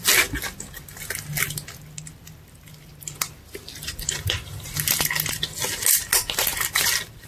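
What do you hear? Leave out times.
Green foam-bead slime being stretched, squeezed and pulled apart by hand, giving scattered sticky crackles and pops.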